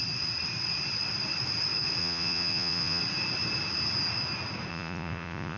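Altar bells ringing in a steady high shimmer while the chalice is elevated at the consecration, stopping about four and a half seconds in.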